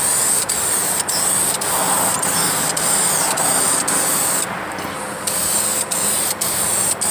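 Duplicolor Metalcast aerosol spray can hissing as red candy paint is sprayed in passes over a panel, with a short break about four and a half seconds in and another near the end.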